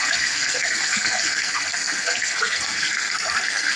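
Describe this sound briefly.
Small garden-pond waterfall: water spilling steadily over rocks and splashing into the pool.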